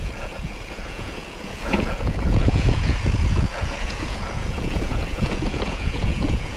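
Wind buffeting the microphone over the knocks and rattle of a mountain bike rolling over rough ground, louder for a couple of seconds near the middle.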